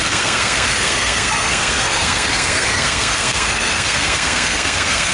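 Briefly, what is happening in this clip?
Steady hiss of falling water across the open square, with a low rumble of wind on the microphone.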